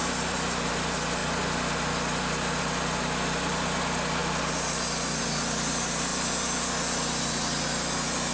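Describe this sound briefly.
Wood-Mizer portable band sawmill running steadily, its engine under load as the band blade saws lengthwise through a large oak log, with a constant high hiss from the cut.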